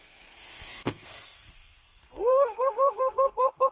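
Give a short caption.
An Arrma Typhon RC buggy's motor and tyres whine, building as it speeds in.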